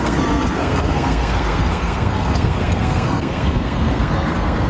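A car driving on the road: a steady rumble of road and engine noise.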